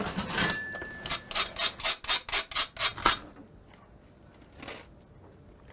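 A knife scraping across dry toast in a quick run of about ten even strokes, roughly five a second, then stopping; two faint soft crunches follow.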